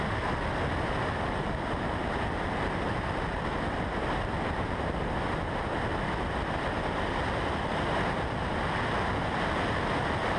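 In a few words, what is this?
wind noise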